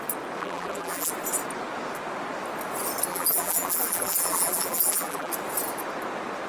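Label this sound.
jingling metal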